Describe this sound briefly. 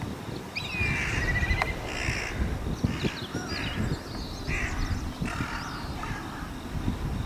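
Crows cawing in several runs of harsh calls, with small birds chirping high and thin throughout and a low rumble underneath.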